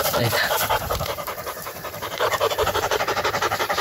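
Quick, rhythmic panting close to the microphone, a steady train of short breaths that starts about a second in.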